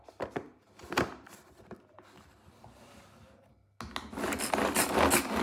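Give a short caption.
Manual hand-powered food chopper: its plastic blade lid clicks and scrapes as it is fitted onto the bowl.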